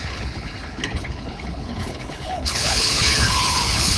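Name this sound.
steam locomotive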